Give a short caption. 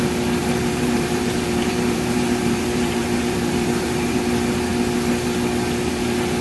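A steady low mechanical hum holding two tones, over a rumbling low noise, with a few faint low thumps.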